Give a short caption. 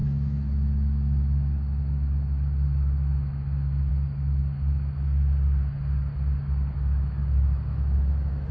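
A vehicle engine idling steadily: a low, even drone with a faint high steady whine above it.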